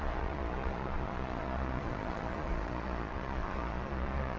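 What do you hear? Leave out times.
Steady road traffic: a continuous wash of cars and lorries passing on a multi-lane road, with a low engine rumble underneath.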